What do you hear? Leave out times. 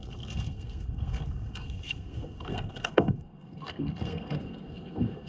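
Low wind and water noise around a plastic fishing kayak at sea, with scattered light knocks and clicks as fishing gear is handled aboard.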